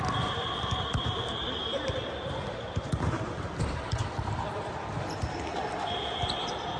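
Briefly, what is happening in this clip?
Volleyball rally on an indoor court: a volleyball being struck and hitting the floor in several sharp slaps and thuds, with players shouting calls between them.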